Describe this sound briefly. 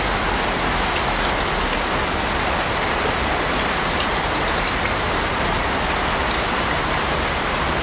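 Steady rain falling: an even hiss with scattered ticks of single drops.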